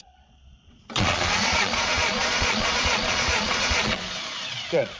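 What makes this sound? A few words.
engine cranking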